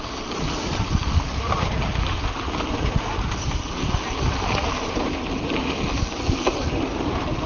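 Mountain bike rolling over a dirt and gravel track: steady tyre noise with occasional small knocks and rattles, under wind buffeting on the microphone.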